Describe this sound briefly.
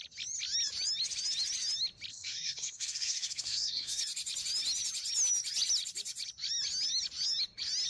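Cinereous tits (gelatik batu) calling together in a noisy, dense chatter of quick, high chirps that overlap with hardly a pause. This is a lure recording used to draw tits in for trapping.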